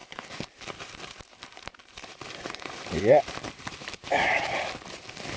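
Plastic bubble wrap crinkling and crackling in the hands as it is pulled off a toy figure, in a steady run of small crackles.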